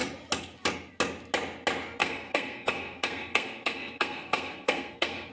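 Hand hammer striking in steady, even blows, about three a second, each blow with a short ringing tone.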